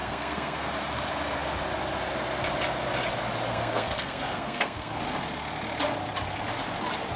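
A 4WD ute's engine running steadily at low speed as the vehicle crawls through scrub, with branches and sticks snapping and scraping under and against it several times from about two and a half seconds in.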